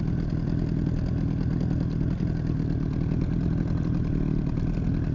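Boat's outboard motor running steadily at trolling speed.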